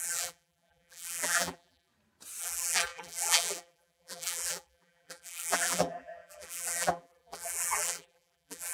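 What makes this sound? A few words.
squeegee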